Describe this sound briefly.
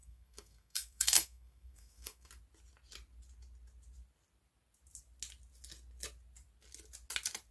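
Paper craft pieces and double-sided tape being handled, cut and torn at a table: scattered light rustles and clicks.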